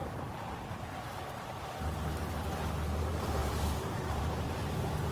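Wind on the microphone and water noise on open water, with a boat engine's low steady hum coming in about two seconds in.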